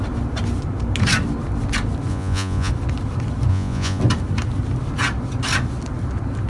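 A handheld duster scraping and swishing against the plastic louvers and grille of a wall air-conditioner unit, brushing dust out of it in a series of irregular strokes, over a low steady hum.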